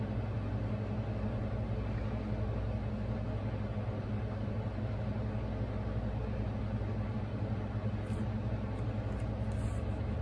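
Steady low machine hum with a constant low drone, from a Heidi Swapp Minc heated roller machine drawing a carrier sheet through its rollers, over the steady whir of a room air conditioner.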